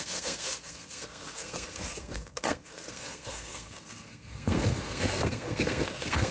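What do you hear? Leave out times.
Rubbing and scratching of an object handled close to the microphone.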